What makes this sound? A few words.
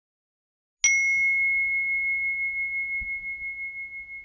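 bell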